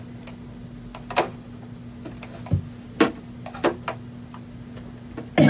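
Sparse clicks of a computer keyboard and mouse over a faint steady hum; about five and a half seconds in, a looped beat starts playing loudly through the studio monitors.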